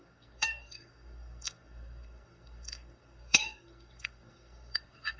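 Metal spoon clinking against a dish as rice is eaten, with chewing between. Two sharp clinks, about half a second in and about three and a half seconds in, are the loudest; several lighter taps follow near the end.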